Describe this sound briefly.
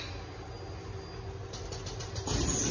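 Steady low hum of factory machinery, with a few sharp clicks and taps from handling soft PVC keychain pieces on a metal mold.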